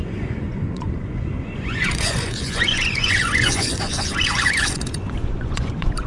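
Wind rumbling on the microphone over moving creek water. From about two seconds in there are short high chirps, and near the end a few sharp clicks.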